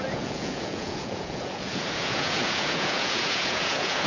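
Wind buffeting the microphone and sea water rushing past the hull of a rigid-hull inflatable boat under way; the rush grows louder and hissier about halfway through.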